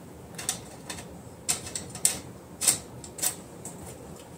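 A few faint, irregular clicks, about five over three seconds, from hand work on the small dirt bike's wheel and axle hardware.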